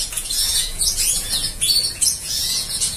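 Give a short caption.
Many small songbirds chirping and twittering, a dense, high-pitched chatter of short calls with no pause.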